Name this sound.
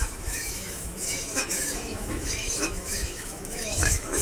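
spatula and wok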